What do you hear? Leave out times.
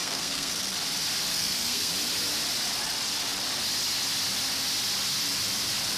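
Engines of several demolition derby trucks running and revving together, pitch rising and falling a few times, over a steady loud hiss of noise.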